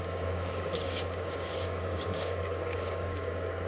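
Steady low buzzing hum of hornets flying around a broken-open nest, with faint light ticks over it.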